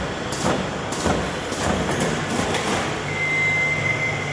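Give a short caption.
Automatic corrugated-cardboard partition assembly machine running: a steady mechanical hum with rapid, irregular clacking and clicking from its feeding and inserting mechanisms.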